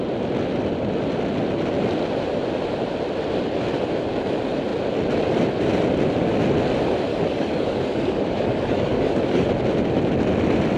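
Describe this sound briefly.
Wind rushing over the microphone from riding fast downhill.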